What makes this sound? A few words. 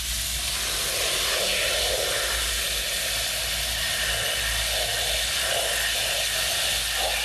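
hose spray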